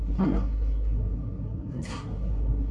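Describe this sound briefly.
Scattered sharp knocks and clicks, about six spread out at uneven gaps, over a steady low hum.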